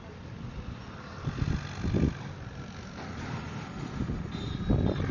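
Low, uneven rumble of road traffic, growing louder from about four and a half seconds in as a vehicle goes by.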